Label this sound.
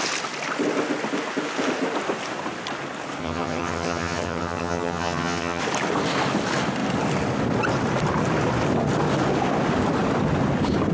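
wind and water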